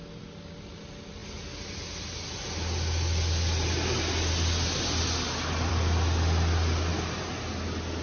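Automatic car wash heard from inside the car: spinning cloth brushes and water slapping and scrubbing over the soaped windshield and body. The noise builds up and is loudest from about two and a half seconds in, with a deep rumble under it.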